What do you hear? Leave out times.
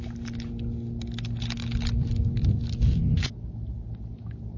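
Plastic bait package crinkling as it is handled, over a steady low hum.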